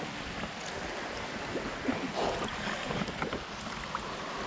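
Water lapping and sloshing right at a camera held at the water's surface, with small splashes and scattered clicks close to the microphone.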